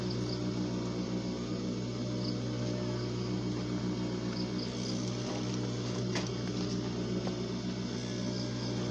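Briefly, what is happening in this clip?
Industrial sewing machine's electric motor running idle with a steady low hum, the needle not stitching. Faint short high chirps come and go over it.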